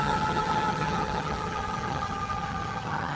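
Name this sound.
fire engine siren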